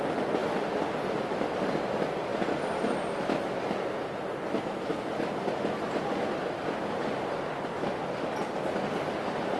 Firecrackers, Firework, Traffic Sound
Zoom H2n MS+XY
New Taipei City, Taiwan, 3 April 2016, ~22:00